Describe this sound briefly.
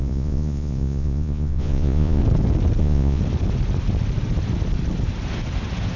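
Wind rushing in through the open gondola window of a Zeppelin NT airship in flight, a heavy low rumble mixed with the drone of its propeller engines.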